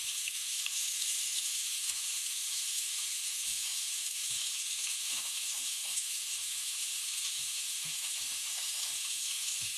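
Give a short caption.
Diced onion and cubes of kalabasa squash sizzling as they sauté in oil in a pot: a steady frying hiss with scattered small pops.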